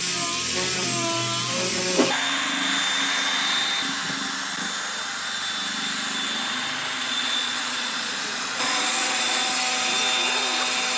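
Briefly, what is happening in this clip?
Woodworking power tools running on wood, each with a steady motor whine.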